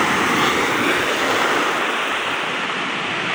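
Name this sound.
sea waves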